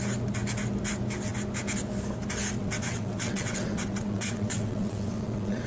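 Felt-tip marker writing on paper: a run of faint, short, irregular strokes as words are written out by hand.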